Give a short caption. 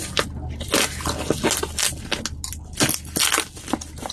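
Bubble wrap and packing tape being pulled and peeled off a parcel by hand: irregular plastic crinkling and crackling.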